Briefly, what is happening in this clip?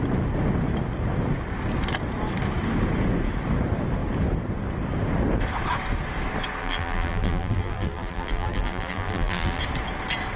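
Digger derrick truck running steadily, its engine and hydraulics working the boom.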